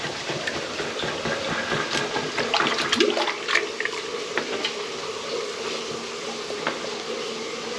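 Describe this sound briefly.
A blocked toilet being worked with a plunger, water sloshing in the bowl with a faint steady hum underneath.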